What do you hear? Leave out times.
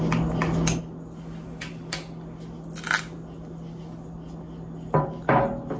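Containers and utensils being handled.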